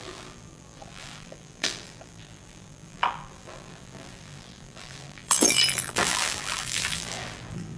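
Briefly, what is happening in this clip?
A few sharp clicks and clinks from handling small plastic bottle caps and a tin can of screen-printing emulsion.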